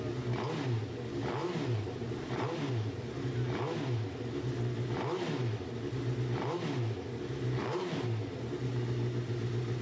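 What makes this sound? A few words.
motorcycle engine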